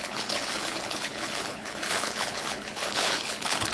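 Clear plastic wrapper crinkling in irregular rustles as it is handled and pulled open, with a short bump near the end.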